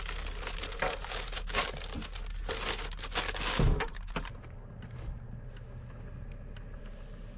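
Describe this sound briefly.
Handling noise from gear being moved and tucked into place: rustling, clicks and light knocks.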